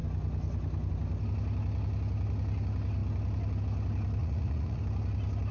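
Abra water taxi's diesel engine running steadily, heard from on board as a low drone; it gets a little louder about one and a half seconds in.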